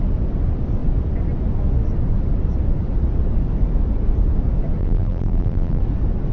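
Steady, loud low rumbling noise, even and unbroken, with no tones or rhythm in it.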